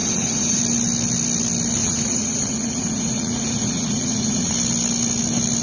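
Handheld laser welding of 16 mm carbon steel: a steady hiss from the weld and its shielding gas, over a constant low machine hum.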